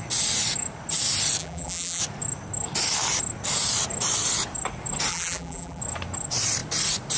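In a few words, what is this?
spray can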